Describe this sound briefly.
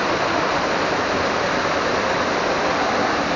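Waterfall pouring down, a steady rush of falling water that keeps the same level throughout.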